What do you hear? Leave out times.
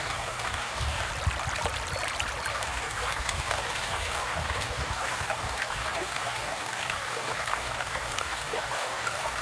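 Water in a home aquarium trickling and bubbling steadily, with many small pops and an uneven low rumble underneath.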